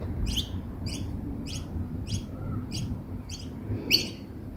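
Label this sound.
lorikeet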